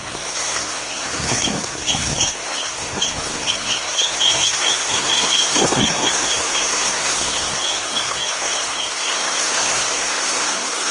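A bird calling a long series of short, high piping notes, about four or five a second, that starts a second or two in and stops near the end, over the steady wash and slosh of sea water against rock.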